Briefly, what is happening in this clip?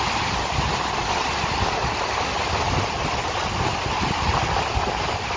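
Gentle surf: small waves breaking and washing up a sandy beach in a steady hiss, with a low fluttering rumble underneath.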